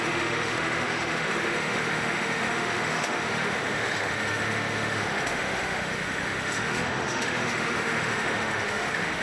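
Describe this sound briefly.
IMT 539 tractor's three-cylinder diesel engine running steadily while pulling a plough.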